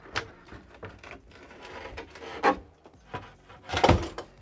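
Coosa composite board being pushed and knocked into place against a boat transom: irregular knocks and scraping, with the loudest knocks about two and a half and four seconds in.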